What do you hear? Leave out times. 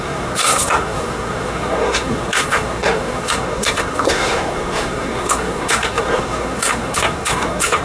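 Keys being pressed on a Micronics MANIC X48 keyboard with optical switches and crystal keycaps: irregular single key clicks and short clusters.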